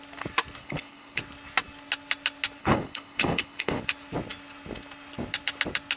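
Chef's knife dicing a red bell pepper on a wooden cutting board: sharp knocks of the blade on the board at irregular spacing, some in quick runs of several strokes.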